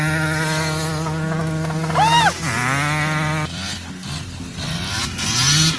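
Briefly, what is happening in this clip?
Dirt bike engine running at steady high revs while towing a kayak across snow.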